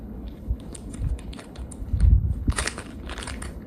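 Thin plastic sample bag crinkling and rustling in the hands as a small wax melt sample is taken out of it, with a louder flurry of crinkles about three seconds in.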